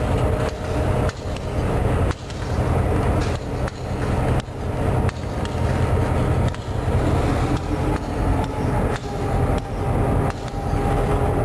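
Freight cars rolling slowly past with a low steady rumble, their wheels knocking sharply over the rail joints about once a second. A faint steady whine grows stronger in the second half.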